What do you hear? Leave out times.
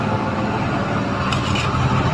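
Steady low motor hum or rumble in the background, with a few faint clicks and taps from boiled potatoes being peeled with a knife and dropped into a steel bowl of water.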